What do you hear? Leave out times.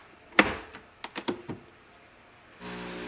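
Kitchen handling sounds: repeated clicks, taps and knocks of a glass coffee-pod jar, its lid and a mug.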